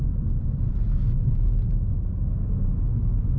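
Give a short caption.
BMW E46 325Ci's straight-six engine and exhaust heard from inside the cabin while driving. It rises in pitch several times as the car accelerates, over a steady road rumble. The exhaust headers are freshly welded and no longer leaking.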